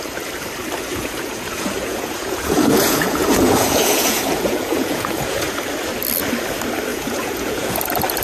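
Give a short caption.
Fast, shallow river current rushing and splashing close by, with irregular knocks and bumps up close through it.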